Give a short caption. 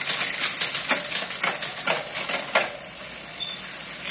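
Chain running over the cassette, chainrings and derailleurs of an XDS Romance 700 mountain bike's Shimano SLX 30-speed drivetrain as the crank is turned by hand with the rear wheel spinning free.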